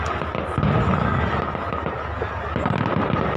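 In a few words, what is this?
fireworks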